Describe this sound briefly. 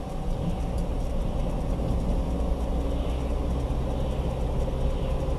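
Car driving along: steady engine and road rumble.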